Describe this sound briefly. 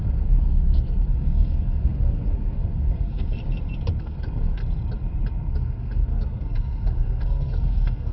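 Inside a car's cabin as it rolls slowly: a steady low engine and road rumble with scattered light clicks.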